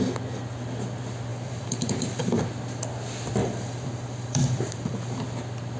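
Laptop keyboard keys clicking a few times as a set score is typed into the scoreboard's web control page: a short cluster of light taps about one and a half seconds in and one sharper key click about halfway through.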